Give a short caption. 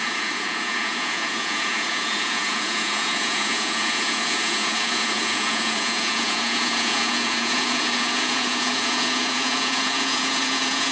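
A Eurocopter EC145 (MBB-BK117 C2) helicopter's twin turboshaft engines starting up.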